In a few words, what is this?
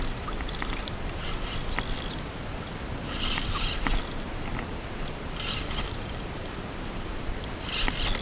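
water splashing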